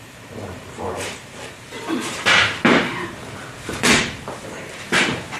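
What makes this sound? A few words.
hardtop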